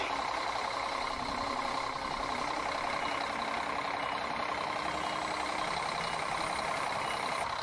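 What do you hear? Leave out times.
Heavy truck engine running steadily, a dense mechanical rumble with a fast even pulse and a few steady whining tones.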